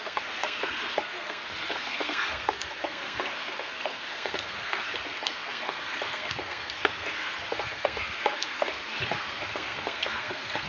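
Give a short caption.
Milk squirting in streams into a plastic bucket as a cow is milked by hand: a steady patter of quick spattering ticks over a soft hiss.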